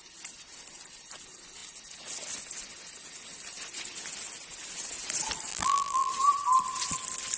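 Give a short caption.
Dry grass and leaves rustling and crackling as people push through vegetation.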